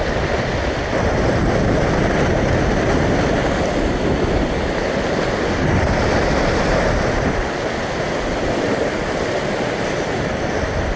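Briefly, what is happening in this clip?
Sea surf breaking and washing over shoreline rocks just below, swelling and ebbing as each wave comes in, with wind buffeting the microphone.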